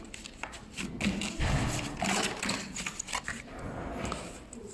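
Paper leaflets and a cardboard box being handled: rustling with a string of irregular soft clicks and taps, busiest in the middle.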